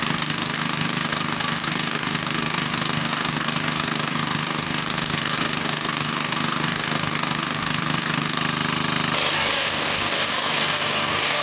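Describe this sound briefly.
Small engine-driven water pump running steadily, pumping water out of a pond through a hose, with its jet of water splashing onto a river.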